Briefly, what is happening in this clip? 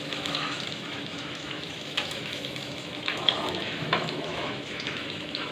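Egg omelette mixture sizzling as it fries in hot oil on a tawa, with short clinks and scrapes of metal utensils against the pan.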